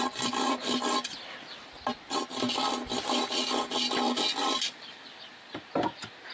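Rapid back-and-forth rasping strokes of a hand tool on a wooden board, about five a second, in two runs with a short break about a second in. The strokes stop a little past halfway, followed by a couple of light knocks of wood.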